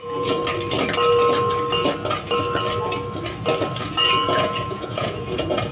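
Metal spoon stirring sugar into water in a stainless steel pot, with repeated clinks and scrapes against the steel and the pot ringing steadily under them.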